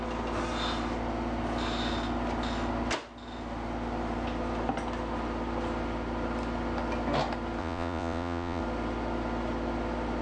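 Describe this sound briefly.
Computerized sewing machine running with its motor and needle mechanism at a steady speed.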